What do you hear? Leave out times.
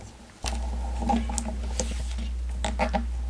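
Handlebar tape being stretched and wound around a road bike's drop bar by hand: a series of small clicks and crackles from the tape and hands.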